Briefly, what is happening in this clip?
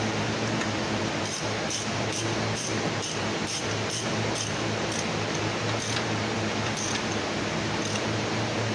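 Hand ratchet with a socket extension clicking as a bolt on an engine is turned.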